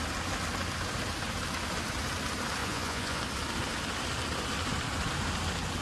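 Water pouring from a cooling tower's outlets and splashing into the pool below, a steady rain-like rush, with a steady low hum underneath.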